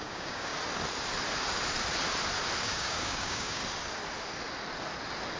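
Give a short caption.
Airflow rushing over the onboard camera of a Multiplex EasyGlider Pro RC model plane in flight, a dense steady rush with a faint high whine.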